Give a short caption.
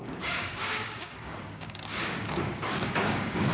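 Handling noise of hands working on a linear actuator and its cable against a wooden frame: irregular rubbing and scraping with scattered knocks.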